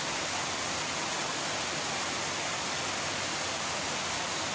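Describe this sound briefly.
Rain falling steadily: a loud, even hiss that does not change.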